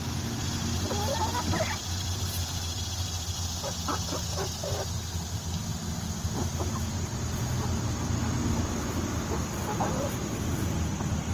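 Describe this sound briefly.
Flock of young chickens clucking in short, scattered calls as they peck at feed on the grass.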